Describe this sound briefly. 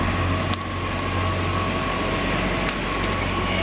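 Kubota utility vehicle's engine running steadily at low speed as it drives over a cardboard bridge.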